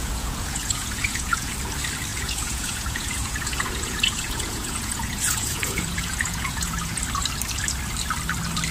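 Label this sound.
stream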